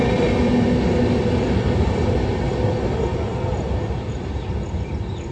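Express passenger train rolling away after its last coach passes, the rumble of its wheels and a steady hum fading steadily into the distance.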